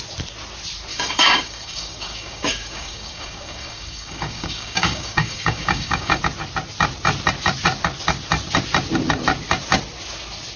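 Metal spatula knocking against a nonstick frying pan while working a pancake: one sharp clack about a second in, then a run of quick light taps, about four a second, through the second half.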